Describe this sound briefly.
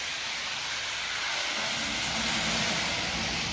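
Road traffic on a rain-soaked street: a steady hiss of tyres on wet tarmac and rain.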